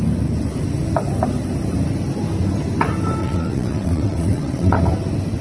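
Tableware clinking: four short, ringing clicks, a close pair about a second in, one at three seconds and one near five, over a steady low hum of a dining room.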